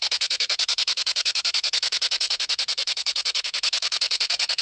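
Static hiss chopped into rapid, even pulses more than ten times a second, typical of a ghost-hunting spirit box sweeping through radio frequencies.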